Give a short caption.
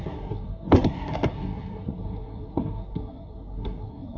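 Large cardboard toy box with a plastic window being picked up and handled: a string of sharp knocks and handling noises.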